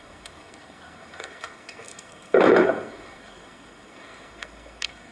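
Handling noise from a wooden frame: a few light clicks and ticks, then one sharp knock about two and a half seconds in that dies away within about half a second, and a single click near the end.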